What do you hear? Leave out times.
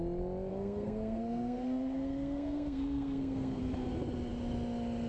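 Motorcycle engine running steadily with wind noise.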